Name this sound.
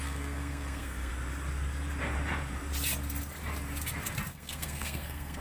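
rooster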